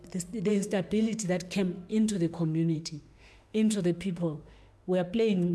I had been witnessing Thembi training a group of young dancers upstairs for a while; now we are in Thembi’s office, and the light is fading quickly outside. Somewhere in the emptying building, you can still hear someone practicing, singing… while Thembi beautifully relates many of her experiences as a women artist. Here she describes to me her new production and especially the history it relates…
Thembi Ngwabi was trained as an actress at Amakhosi and also become a well-known bass guitarist during her career; now she’s training young people as the leader of the Amakhosi Performing Arts Academy APAA.
The complete interview with Thembi Ngwabi is archived at:
29 October 2012, ~18:00